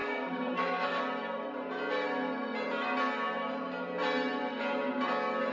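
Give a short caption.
A full peal of five electrically swung church bells tuned to F#3, G#, A#, B and C#, all swinging and striking together in a dense, unbroken stream of overlapping strokes. This is the first call to Sunday mass.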